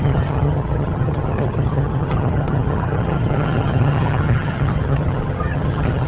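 Low wind rumble on the microphone and road traffic noise from riding a bicycle along a city street. A faint high tone comes and goes near the middle.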